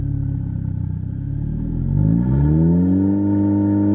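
Mk4 Volkswagen Golf's engine and exhaust idling, then revved up about two seconds in and held at higher revs, louder than the idle.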